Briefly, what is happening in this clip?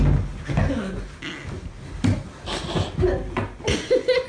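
Two children play-wrestling on a sofa: bodies thudding and scuffling on the cushions.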